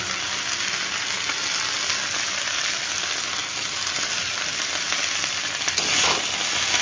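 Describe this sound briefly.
Potato sticks and green peppers sizzling steadily as they stir-fry in a small kadai on a gas burner, with a steel spoon scraping and now and then tapping against the pan.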